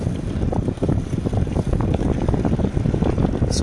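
Wind buffeting the microphone of a camera on a moving bicycle: a steady, loud low rumble.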